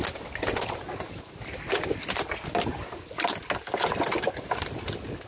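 A string of irregular sharp knocks and clicks, loudest at the start and about three seconds in, over a low steady rumble.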